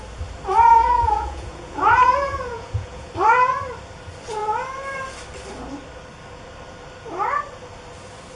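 Domestic cat yowling, about six drawn-out meows one after another, each rising then falling in pitch. The first three are the loudest.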